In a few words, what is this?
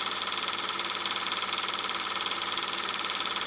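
mechanical whir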